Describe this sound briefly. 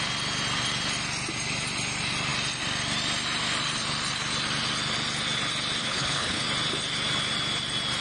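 Rail weld profile grinder: its motor-driven abrasive stone grinding down the welded joint on the rail head.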